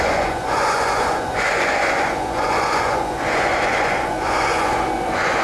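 A man breathing in and out through a 3D-printed respirator mask held to his face. The breaths are faint and airy, about one a second.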